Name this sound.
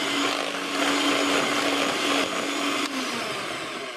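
hand mixer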